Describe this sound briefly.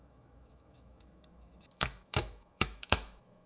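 Thin laser-cut plywood parts being pressed out of their sheet, the small holding tabs breaking with sharp cracks.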